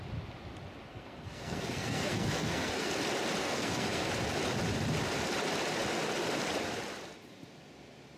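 Mountain stream rushing over rocks in a small cascade, a steady loud rush that comes in about one and a half seconds in and cuts off about a second before the end. Before it there is a low rumble.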